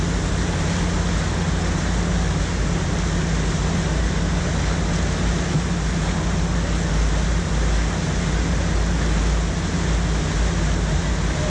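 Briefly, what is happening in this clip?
Rushing white water of an artificial standing surf wave, a loud steady roar close to the microphone with a steady low hum underneath.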